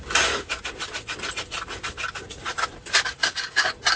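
Hands tightening a kitchen faucet's fittings onto the sink: light rubbing and scraping with a string of small clicks, one sharper click a little after three seconds in.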